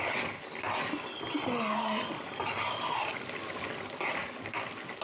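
A metal spoon stirring thick mushroom curry in a steel kadai, with sharp clicks of the spoon striking the pan several times. A short voice-like sound comes about one and a half seconds in.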